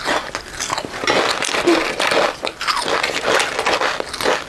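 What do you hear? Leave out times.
Close-miked crunching and chewing of a crisp snack, with the sharp clicks and crinkles of a thin clear plastic tray being handled. The clicks come irregularly and thickly throughout.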